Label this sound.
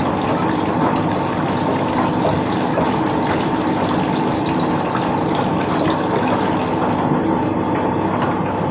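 water pouring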